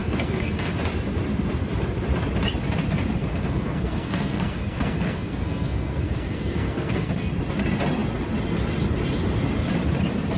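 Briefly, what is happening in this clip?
Freight train's boxcars rolling past: a steady rumble with wheel clatter over the rail joints.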